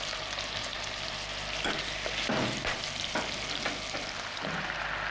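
Chicken pieces sizzling in butter and oil in a pot, being browned over fairly high heat. A few sharp clicks of a fork against the pot and pieces cut through the sizzling, the loudest about two and a half seconds in.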